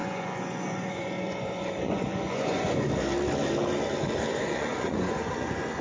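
Motor scooter engine idling steadily, then pulling away about one and a half seconds in and getting louder as it picks up speed, with wind rushing over the microphone.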